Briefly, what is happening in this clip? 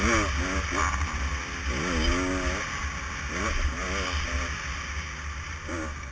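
Motocross dirt bike engine revving up and down over and over as the rider opens and closes the throttle around the track.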